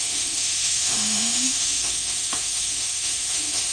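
Ground pork and onions sizzling in a hot nonstick wok as a spatula stirs and scrapes through them, with one sharp tap about two and a half seconds in.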